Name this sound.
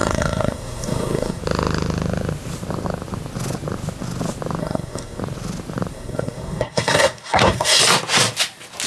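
cat, circular saw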